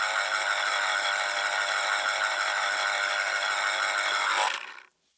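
An electric kitchen appliance's motor running steadily, with a low hum and a mesh of steady high whining tones, then cutting off abruptly about four and a half seconds in.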